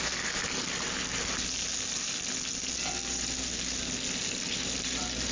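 Bacon sizzling steadily as it fries in a cast-iron skillet.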